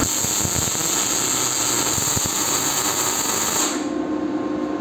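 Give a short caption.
Electric arc welding on sheet steel: a long continuous weld run with a steady crackling hiss.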